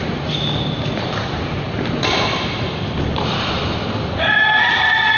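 Badminton racket strokes on shuttlecocks: sharp pops about two and three seconds in, ringing in a large hall. About four seconds in, a loud, steady held tone begins and carries on.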